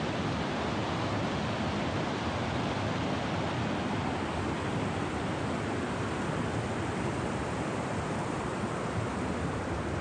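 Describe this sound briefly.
Mountain creek rushing over rocks: a steady wash of water that slowly fades.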